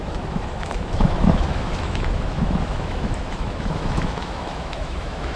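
Steady noise of a bicycle being ridden in the rain: tyres rolling on a wet path and wind rumbling on the microphone, with a few small knocks and a brief swell about a second in.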